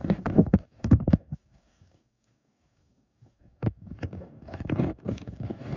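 Handling noise on a phone's microphone: knocks, thumps and rubbing as the phone is grabbed and pressed against red cloth, in two rough bursts with a short quiet spell between.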